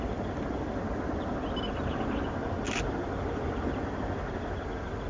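Distant diesel-electric locomotives hauling a grain train, with an S class in the lead, giving a steady low rumble as they approach. A single brief click sounds about two and a half seconds in.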